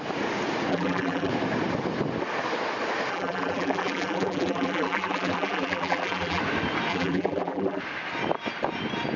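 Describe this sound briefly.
Hankyu Kyoto Line electric train passing through a station at speed without stopping: a loud, steady rush of running noise with the wheels clacking over rail joints.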